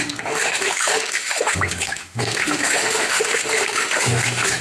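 Water splashing and sloshing as a hand stirs and grabs in a tub of water, with a short break a little past two seconds in.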